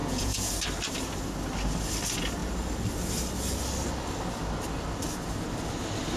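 Hummer H2 idling: a steady low engine rumble that fades after about four and a half seconds, with a few sharp clicks in the first two seconds or so.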